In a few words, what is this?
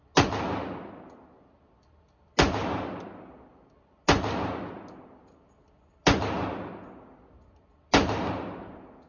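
pistol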